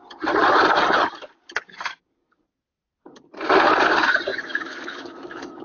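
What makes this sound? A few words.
sewing machine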